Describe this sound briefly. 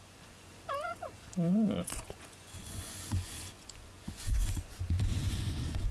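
Cloth rustling and bumping right against the microphone as a black cat brushes past and against the camera.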